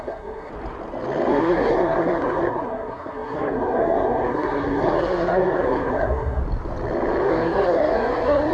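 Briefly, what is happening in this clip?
Tamiya Toyota Tundra High-Lift RC truck's electric motor and gearbox whining.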